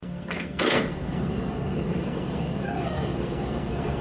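A room door being opened, with a sharp click about half a second in and a louder knock of the latch and door about a second in. After that comes a steady low room hum with a thin high whine, and a few faint short squeaks around three seconds.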